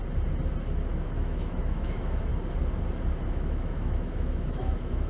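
London double-decker bus's engine running while the bus stands still, a steady low rumble heard from inside the upper deck.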